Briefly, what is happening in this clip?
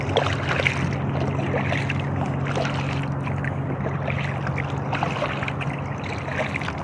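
Kayak paddle strokes on an inflatable kayak, water splashing and dripping in irregular small bursts.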